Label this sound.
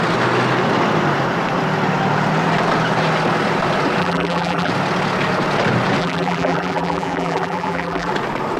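car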